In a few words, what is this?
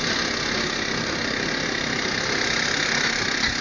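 draisine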